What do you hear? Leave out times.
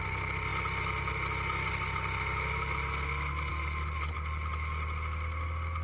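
Two-seater go-kart's engine running hard on a lap, close to the microphone. Its pitch rises and falls with the throttle, and the low drone dips briefly a few times where the kart slows for corners.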